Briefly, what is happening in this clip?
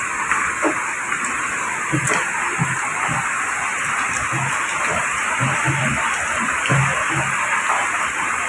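Heavy rain falling steadily, a constant even hiss of downpour, with a couple of sharp ticks of drops striking something close by.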